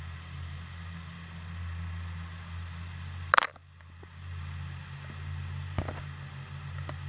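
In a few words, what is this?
boat engine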